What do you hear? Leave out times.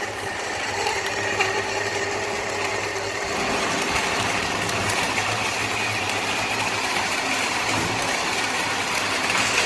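Geepas countertop blender's motor running steadily, blending chopped fruit into a pulp for juice.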